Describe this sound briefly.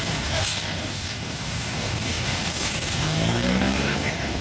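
Busy street traffic running steadily.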